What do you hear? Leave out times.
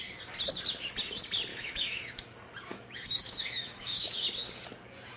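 Quick, high-pitched squeaks in two runs.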